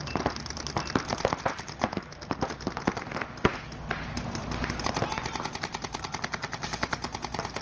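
Paintball markers firing rapid strings of sharp pops.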